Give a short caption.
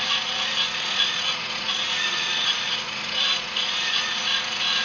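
Electric angle grinder grinding the steel frame of a garden tractor.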